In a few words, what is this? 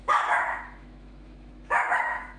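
dog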